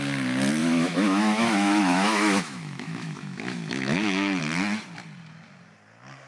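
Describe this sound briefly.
Suzuki RM-Z250 four-stroke single-cylinder motocross engine revving hard, its pitch climbing and falling with throttle and gear changes.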